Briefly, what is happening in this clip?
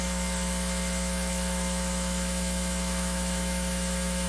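Steady electrical mains hum: a set of constant tones, with no crowd noise or other sound over it.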